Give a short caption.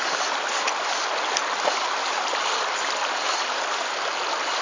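Shallow stream running over cobbles, a steady rush of water.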